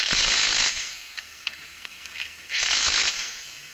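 Cordless impact driver hammering in two short bursts, the first a bit under a second and the second about half a second, running down the housing bolts of a rebuilt power steering pump.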